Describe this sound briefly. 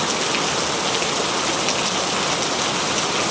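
Steady rain falling, an even hiss with a few small drop ticks now and then.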